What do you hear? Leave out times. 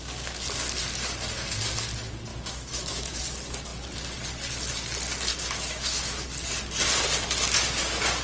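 Tissue paper crinkling and rustling as it is handled and stuffed into a gift basket, in long stretches broken by a few brief pauses.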